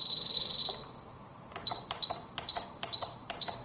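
Spektrum DX7se radio transmitter beeping at each press of its increase/decrease rocker while scrolling through the letters of the model name: a rapid run of high beeps for about the first second, then six single beeps about half a second apart.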